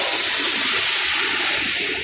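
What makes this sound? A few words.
spray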